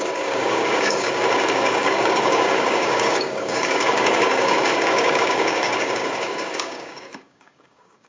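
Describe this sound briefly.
Drill press running with its twist drill cutting into a metal workpiece, boring intersecting chip-relief holes.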